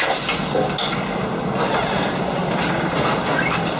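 Shop door being opened: faint room tone with a sharp latch click about a second in and a few faint hinge squeaks near the end.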